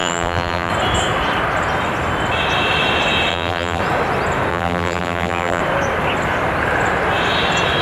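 Outdoor ambience: a steady background hiss of noise, with small birds chirping high and brief, over and over, and a short high trill about a second long heard three times.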